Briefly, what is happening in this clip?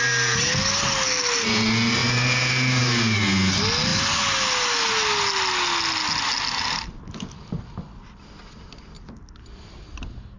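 Corded angle grinder grinding metal on the bus's roof, its motor pitch sagging and recovering each time it is pressed into the work.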